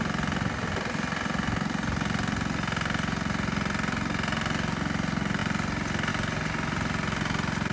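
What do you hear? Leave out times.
Grillo G110 walk-behind tractor's small engine running steadily while its rotary tiller churns through soil.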